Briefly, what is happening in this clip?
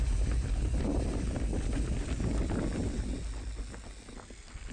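Wind rushing over the microphone with the rattle and knocking of a mountain bike riding down a rough, wet trail.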